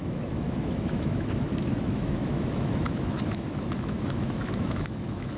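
Steady rush of river water, with scattered light clicks and crinkles from a plastic bag of pellet bait being wetted and squeezed by hand.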